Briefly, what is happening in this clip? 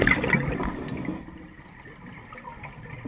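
Scuba diver breathing through a regulator underwater.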